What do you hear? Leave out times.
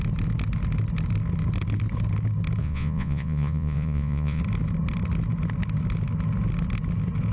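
Wind buffeting the microphone of a camera mounted on a road bicycle being ridden at race pace, with tyre and road noise: a loud, steady low rumble.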